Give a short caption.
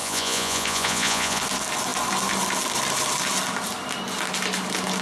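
Shaving brush whisking hybrid shaving-soap lather in a scuttle.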